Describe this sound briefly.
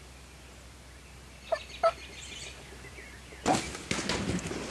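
Bow shot at a wild turkey.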